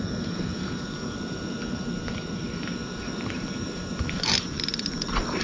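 Steady high chirring of night insects, crickets or similar, over a low background hiss. Near the end come a short sharp sound and then a cluster of louder sudden noises as a fish is brought up at the dock.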